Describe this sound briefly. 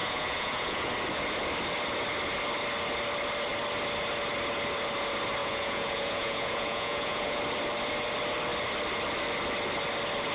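70cc Black Stallion two-stroke bicycle engine running at a steady cruising speed, its pitch holding nearly constant with only a slight drift.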